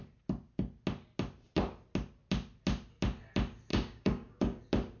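A plastic drywall anchor being tapped into its hole in the drywall: about fifteen even taps, roughly three a second.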